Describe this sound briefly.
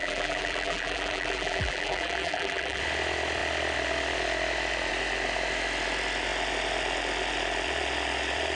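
Cordless Ridgid reciprocating saw with a Milwaukee wood-cutting blade sawing through a 4x4 block, running at a steady high buzz with a constant whine throughout. It is a slow cut, the longest of the saws tried.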